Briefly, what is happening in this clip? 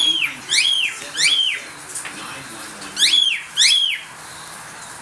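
Pet cockatiels calling: short, loud, whistled calls that each sweep up and drop back down, in runs of two to four with short pauses between. Behind them is a steady hiss of rain.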